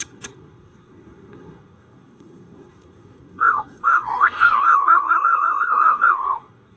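A short whistle about three and a half seconds in, then a longer clear whistle that warbles rapidly up and down, about five times a second, for roughly two and a half seconds before dropping off. A couple of sharp clicks come just after the start.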